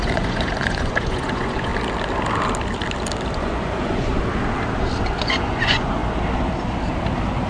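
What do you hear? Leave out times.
Liquid poured from a steel vacuum flask into its cup, a steady trickling pour.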